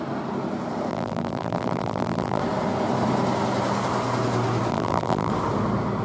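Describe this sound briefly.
Vintage half-cab double-decker bus driving past.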